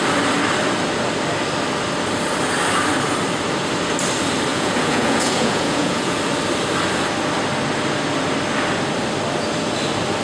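Automated glass cutting and conveying machinery running with a steady mechanical noise. A couple of brief sharp hisses come about three and a half and five seconds in.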